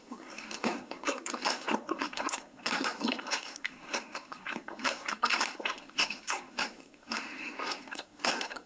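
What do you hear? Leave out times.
Close-miked crunching and chewing of tanghulu: the hard sugar shell on candied fruit cracking between the teeth in many sharp crunches, with wetter chewing between them.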